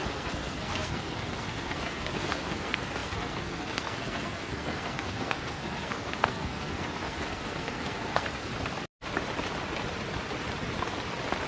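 Steady rain falling on dense forest foliage, with scattered sharper drops striking close by. The sound cuts out completely for an instant about nine seconds in.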